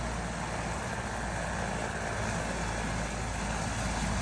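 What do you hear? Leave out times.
Medical helicopter running on the ground just after landing, its rotor and turbine making a steady low drone over a rushing noise.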